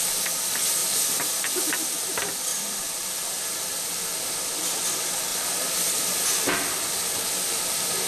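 Food sizzling on a hot griddle, a steady hiss, with a few sharp clicks of a metal spatula on the plate, the loudest near the end.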